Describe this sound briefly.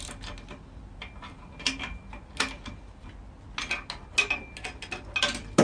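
Socket ratchet wrench clicking in runs with short pauses, as M12 bolts holding the engine-stand bracket to the engine are tightened.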